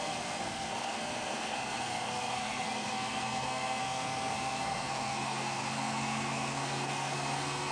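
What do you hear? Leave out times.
Ignition test rig spinning a Kawasaki KH400 pickup back plate at high speed, near 10,000 RPM.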